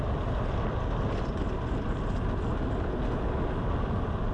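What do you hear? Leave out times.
Steady rush of wind buffeting the microphone on a fast road-bike descent, mixed with tyre noise on the road.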